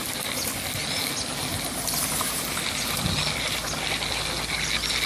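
Outdoor swamp ambience with wild birds chirping throughout, and a single soft knock a little past the middle.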